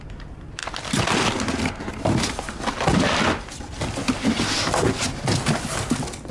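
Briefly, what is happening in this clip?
Cardboard boxes and crinkly packaging being rummaged through by hand: rustling, crinkling and scraping of cardboard, with small knocks, in irregular bursts separated by short pauses.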